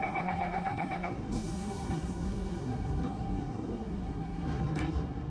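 Door-closing chime of a Siemens C651 train beeping rapidly for about a second and a half, over the steady hum of the train heard inside the car. A single sharp knock comes about five seconds in.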